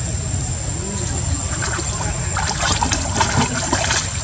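Water splashing and sloshing as macaques swim in a pond, the splashes growing busier about halfway in.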